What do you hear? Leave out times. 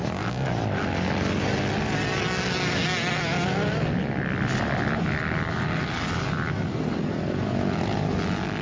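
Sport quad (ATV) engine revving up and down as it races over a dirt motocross track and jumps, with the pitch rising and falling through the gears and throttle.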